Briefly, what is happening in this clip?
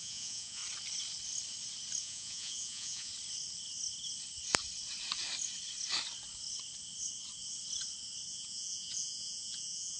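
Steady chorus of night insects, mostly crickets, chirring in several high bands.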